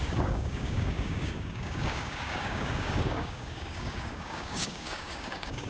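Wind buffeting a GoPro's microphone while riding a snowboard, a steady low rumble with hissing swells of the board sliding and scraping over packed snow.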